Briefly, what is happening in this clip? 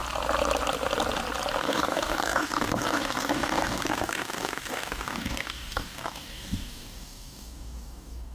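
Water poured in a thin stream from a plastic bottle held high into a drinking glass, splashing steadily.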